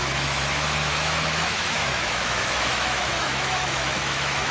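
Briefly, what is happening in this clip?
Wheat stubble fire burning, a dense, steady crackling hiss.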